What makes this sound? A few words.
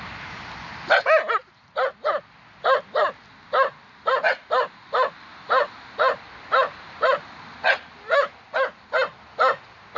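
dog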